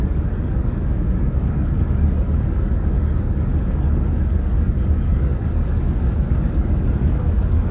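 Old car driving at highway speed: a steady, low rumble of engine, tyres and wind, unchanging throughout.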